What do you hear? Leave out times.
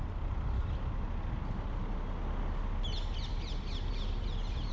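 Steady low rumble of a moving vehicle and wind.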